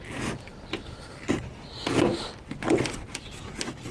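Plastic front bumper cover of a 2013 Hyundai Genesis sedan knocking and clicking as it is pushed back into place by hand against the fender: about five short, sharp knocks, the loudest about two seconds in.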